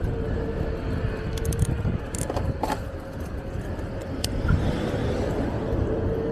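Street-riding noise from a bicycle: a steady low rumble of tyres on the road and wind on the microphone, with a faint steady hum. A few sharp clicks and rattles come in a cluster around the middle, and one more a little later.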